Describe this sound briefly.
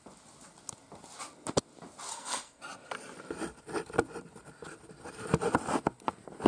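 Handling noise from a camera being moved and set up.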